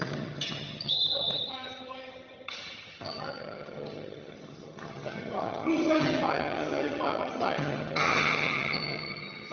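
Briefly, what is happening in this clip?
Echoing gym sound of a basketball game: players' voices calling out over a ball bouncing on the hardwood floor, with sharp knocks and short high squeaks.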